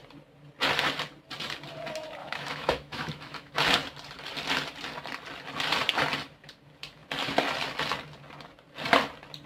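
Clear plastic bags, one of them a zip-lock bag, crinkling and rustling in repeated bursts as they are handled and pulled open.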